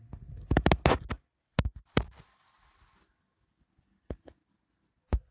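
A series of short, sharp clicks and knocks: a quick cluster about a second in, then pairs near two seconds, around four and a half seconds and near the end.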